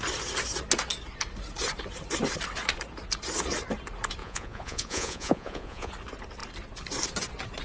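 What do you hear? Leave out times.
A person eating cooked crab, chewing and sucking on the shell pieces: a steady run of irregular wet clicks, smacks and small crunches.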